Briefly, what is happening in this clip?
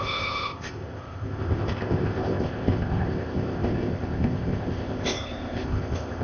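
Hydraulic press for forming stainless steel stove sheets, running with a steady low hum.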